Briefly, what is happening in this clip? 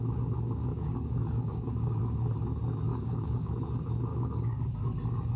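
Lowered Chevrolet pickup trucks running at low speed, a steady low engine rumble.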